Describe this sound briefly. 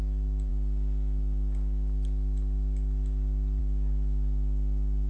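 Steady electrical mains hum, with a scattered handful of faint computer mouse clicks.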